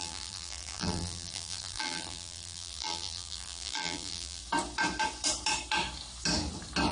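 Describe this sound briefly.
Wooden spoon stirring food in a stainless steel pot, scraping and knocking against the pot in quick irregular clusters with brief pauses, over a low sizzle of frying.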